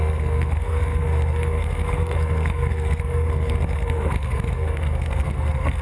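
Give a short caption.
Mercury racing outboard engine of a COR 2.0 class race boat running steadily at low speed.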